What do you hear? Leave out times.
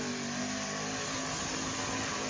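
Lifted Ford Bronco mud truck's engine held at high revs while it runs through the mud pit, its paddle tires churning and throwing mud.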